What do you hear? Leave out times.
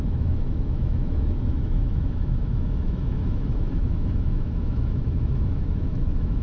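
Steady, loud low rumble of a vehicle in motion.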